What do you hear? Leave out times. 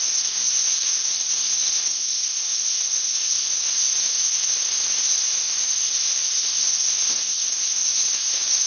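Chicken pieces sizzling in a frying pan as they are stir-fried, a loud steady hiss.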